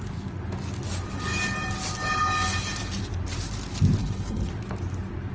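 Frosted plastic bag crinkling as a tablet-sized GPS unit is slid into it, then a low thump about three and a half seconds in as the bagged unit is set down on the tabletop, over a steady low hum.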